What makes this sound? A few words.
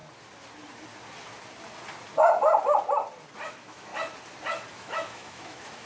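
dog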